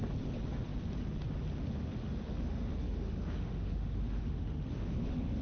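Gale-force wind buffeting the microphone over the rush of breaking seas around a sailing catamaran's hulls: a loud, steady noise heaviest in the low end, with no let-up.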